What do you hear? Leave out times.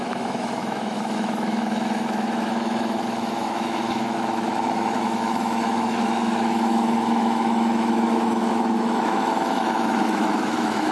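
Helicopter coming in to land.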